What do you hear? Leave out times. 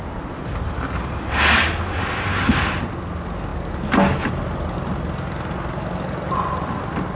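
Outdoor building work.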